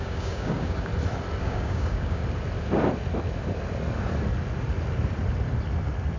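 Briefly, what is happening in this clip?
Motorcycle riding along at steady speed: the engine's low running note with road and wind noise on the microphone, and a few brief gusts.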